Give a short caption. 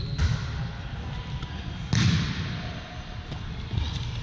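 Volleyball being struck during a rally on an indoor hardwood court: three sharp hits.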